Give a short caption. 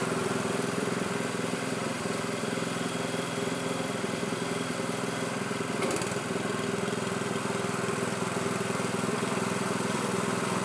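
Predator 212 single-cylinder engine on a Troy-Bilt Horse tiller running steadily.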